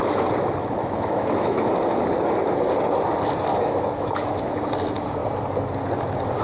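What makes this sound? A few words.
lapping waves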